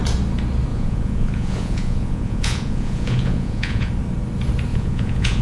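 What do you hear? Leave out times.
Computer keyboard typing: irregular keystrokes coming in quick clusters, over a steady low hum.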